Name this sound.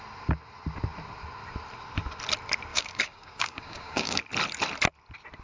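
scuba bubbles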